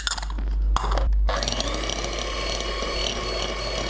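Electric hand mixer beating egg yolks with sugar in a ceramic bowl. After a few short knocks, it runs steadily from about one and a half seconds in.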